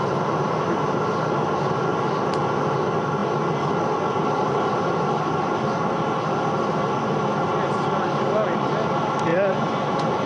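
Homemade blower-fed oil burner running steadily, a continuous rushing noise with a steady motor hum as its flame heats a VCR.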